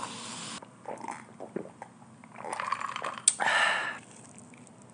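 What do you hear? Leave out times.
Close-miked mukbang eating and drinking sounds from fast food and a cup drink: scattered handling clicks and wet mouth sounds.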